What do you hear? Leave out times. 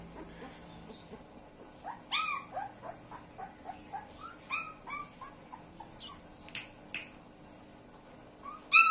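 Labrador retriever puppies whining and yelping in short, rising-and-falling squeals, repeated in bunches.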